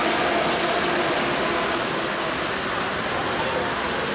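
Steady street traffic noise, a dense even roar with a faint engine hum underneath.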